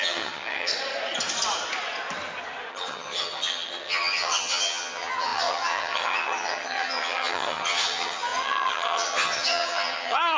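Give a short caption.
Basketball game on a hardwood gym floor.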